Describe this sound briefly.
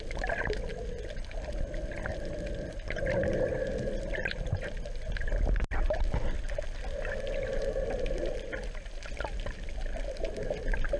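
Muffled underwater water sounds picked up by a GoPro in its waterproof housing.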